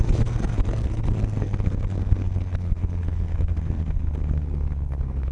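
Off-road race vehicle's engine heard from inside the cab. It eases off after about a second into a steady low drone, with knocks and rattles over rough ground.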